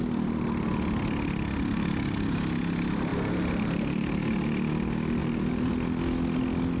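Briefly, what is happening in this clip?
Racing kart engine at race pace, heard onboard.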